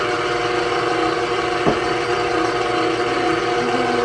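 KitchenAid stand mixer running steadily, its flat beater working flour into cookie-bar dough, with a steady motor hum and one light click about two seconds in.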